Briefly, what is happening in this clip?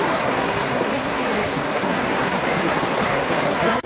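Mountain creek water rushing over rocks: a steady hiss of flowing water.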